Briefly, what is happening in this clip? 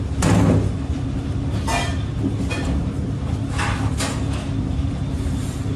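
A steady low mechanical hum runs under hands working paratha dough on a steel counter.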